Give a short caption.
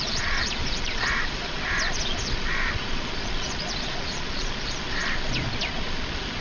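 Birds calling over a steady low rumble.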